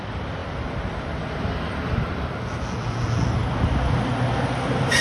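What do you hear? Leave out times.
Fire engine's diesel engine running under way, its drone growing louder as it approaches and passes.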